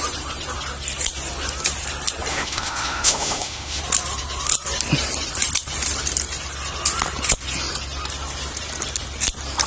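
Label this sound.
twigs snapping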